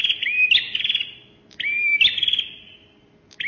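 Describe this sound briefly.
Prenjak (ashy tailorbird) giving its loud 'nembak' shooting call.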